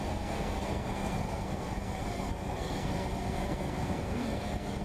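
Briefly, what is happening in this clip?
Suzuki Bandit 600's inline-four engine running under way, with wind and road noise. Its note falls slowly as the bike slows, jumping up briefly in pitch a few times.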